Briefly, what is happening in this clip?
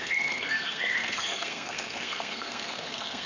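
Water trickling steadily.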